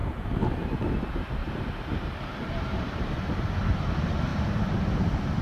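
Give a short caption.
Boeing 787 airliner's jet engines during the landing flare and touchdown: a steady low rumble.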